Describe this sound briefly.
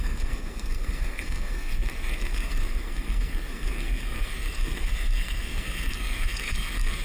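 Mountain bike riding over snow and slush, the tyres hissing on the track with occasional knocks and rattles over bumps. Wind noise on the camera's microphone runs underneath throughout.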